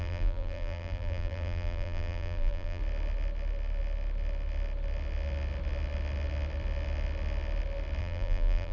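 Cessna 152's four-cylinder Lycoming engine and propeller running steadily in flight, heard inside the cabin as a loud, even drone with a steady mid-pitched tone on top.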